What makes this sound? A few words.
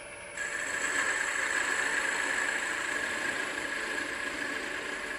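wood lathe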